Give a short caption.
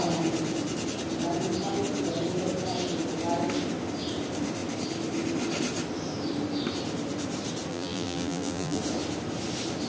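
Red coloured pencil shading back and forth on paper: a faint, steady scratching of pencil lead rubbing the sheet.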